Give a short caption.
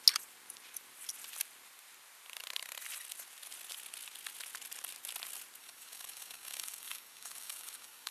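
Gravel and small stones crunching and clattering as a hand scrapes at a hole in stony soil and settles a black plastic box into it.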